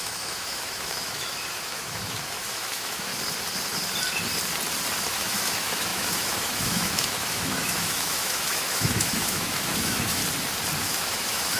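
Steady rain falling on wet stone steps and paving, an even hiss, with low rumbles underneath, the strongest coming in suddenly about nine seconds in.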